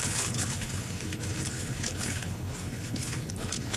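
A soft-shell taco bitten and chewed without any crunch, its paper wrapper crinkling near the start, over a steady low hum inside a car.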